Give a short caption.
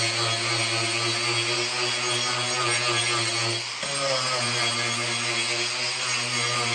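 Ryobi angle grinder running with a disc pressed into the edge of a walnut board, a steady motor whine over wood grinding as the square edge is carved into a natural edge.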